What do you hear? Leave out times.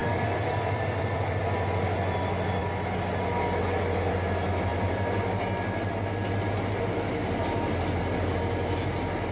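Diesel-hauled freight train rolling slowly past at close range: a steady low locomotive engine hum and wagon wheel rumble, with a thin steady whine.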